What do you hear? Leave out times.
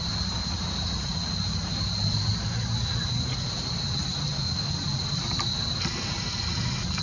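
Insect chorus: a steady high-pitched trill.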